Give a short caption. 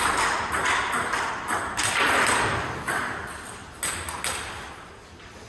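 Table tennis rally: the plastic ball clicks in quick succession off the paddles and the table.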